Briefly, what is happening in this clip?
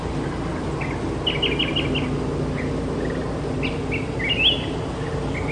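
Black-crested bulbuls singing.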